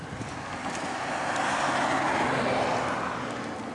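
A car driving past, its tyre and road noise swelling to a peak about halfway through and fading away again.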